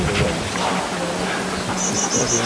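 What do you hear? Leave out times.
Grassland insects stridulating.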